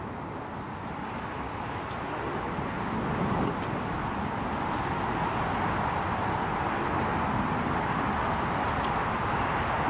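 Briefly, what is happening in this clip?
Boeing 747 jet engines, a loud, steady rush as the four-engined jet moves along the runway.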